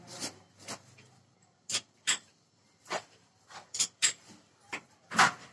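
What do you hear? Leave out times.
Hammer striking a hand chisel held against a tiled wall, chipping at it.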